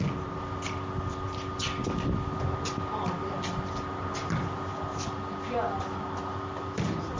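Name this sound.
ball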